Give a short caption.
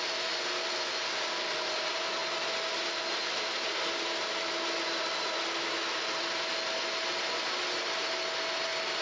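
Steady whine of a wet vacuum sucking up terrazzo grinding slurry, with a Klindex planetary floor grinder running alongside.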